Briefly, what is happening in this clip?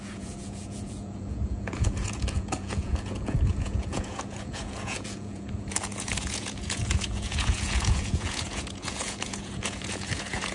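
Thin white wrapping paper being pulled off a computer mouse and crumpled by hand, crinkling in irregular bursts.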